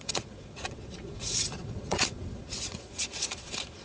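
Matte-finish tarot cards being shuffled by hand: soft, scattered rustles and light clicks, with one sharper snap of the cards about two seconds in.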